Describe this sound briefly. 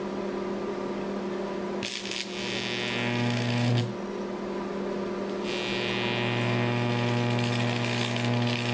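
Old arc welder humming steadily.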